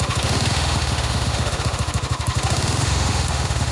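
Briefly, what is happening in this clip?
1939 Velocette MOV's 250 cc single-cylinder overhead-valve engine idling with an even exhaust beat.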